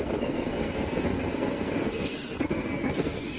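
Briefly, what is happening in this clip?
Homemade radial-turbine turbojet engine running: a loud steady roar with a high turbine whine that slowly sinks in pitch.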